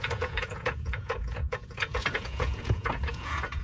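Irregular light metallic clicks and taps as parts of a car's front suspension knuckle and hub are handled and fitted by hand, over a low steady hum.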